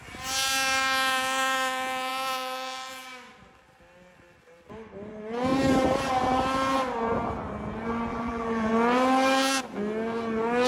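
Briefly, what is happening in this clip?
Snowmobile engines revving high in a string of short passes.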